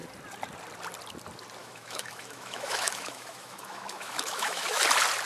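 Small sea waves lapping and washing over rocks and pebbles at the water's edge, swelling twice, with the loudest wash a little after four and a half seconds in.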